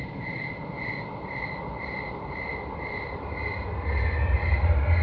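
Crickets chirping in a night ambience, a high pulse about twice a second, over a low rumble that swells in near the end.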